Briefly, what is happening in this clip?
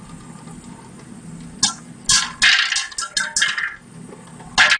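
Glass bowl clinking against the metal pan beneath it as a cat paws at it: a few single sharp clinks.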